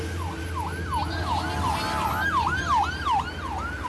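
Emergency-vehicle siren in fast yelp mode, its pitch swooping down and back up about three times a second, over a steady low rumble.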